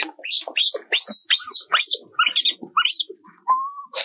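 Baby macaque screaming in distress, a fast run of short high-pitched squeals, about three a second, as its mother holds it down and refuses it milk.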